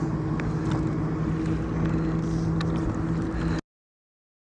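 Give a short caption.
Boat motor running with a steady, even hum.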